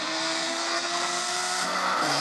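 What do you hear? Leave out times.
2007 Nissan 350Z with headers, decats and a GReddy RS exhaust approaching under acceleration, its V6 exhaust note climbing steadily in pitch and growing louder.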